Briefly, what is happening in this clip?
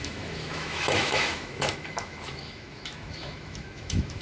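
Metal tools clinking, tapping and scraping on the aluminium valve body and case of a Toyota Soluna automatic transmission being taken apart.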